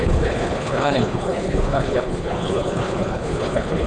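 A steel-tip dart hitting a Winmau Blade bristle dartboard with one sharp thud about a quarter of a second in, over a steady murmur of many voices.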